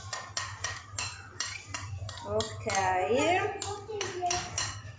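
Metal spoon scraping and tapping against a bowl while pouring batter out, a run of sharp clinks about two to three a second. A short voice-like sound comes about three seconds in.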